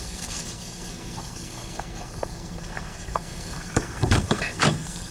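A steady low mechanical hum throughout, with faint scattered ticks. About four seconds in, a quick cluster of sharp knocks and clatters as the travel trailer's entry door is opened and stepped through.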